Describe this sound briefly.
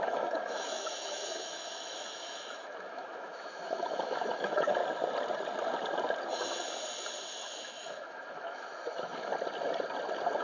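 Scuba diver breathing underwater through a regulator.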